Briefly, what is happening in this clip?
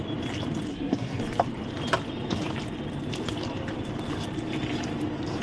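Hands squeezing and turning raw chicken pieces in a thick spice marinade in a stainless steel bowl: a steady wet squelching with a few light clicks.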